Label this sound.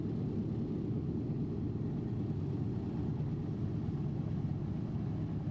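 aircraft engine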